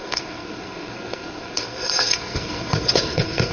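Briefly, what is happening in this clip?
Hands handling hockey cards and hard plastic toploader card holders.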